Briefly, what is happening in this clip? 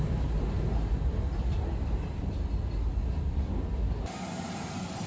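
Rebuilt Bulleid Battle of Britain class steam locomotive 34059 pulling its train away. A heavy low rumble gives way suddenly to steam hiss.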